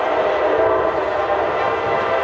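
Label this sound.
train horn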